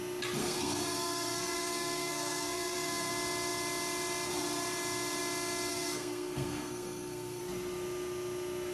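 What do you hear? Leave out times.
Hydraulic pump of a 100-ton Wysong CNC press brake running with a steady hum.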